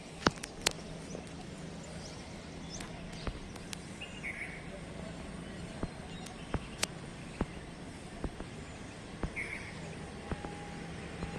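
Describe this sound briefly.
Outdoor town ambience: a steady background hum with scattered sharp clicks and a few short high chirps.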